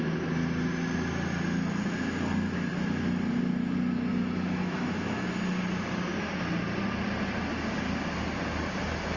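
CrossCountry Class 220 Voyager diesel multiple unit departing, its underfloor Cummins diesel engines running under load with a steady drone. A faint high whine rises over the first few seconds and falls away after the middle.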